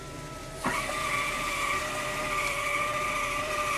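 A small motor running with a steady high whine over a rushing hiss, stepping up louder and slightly changing pitch about a second in.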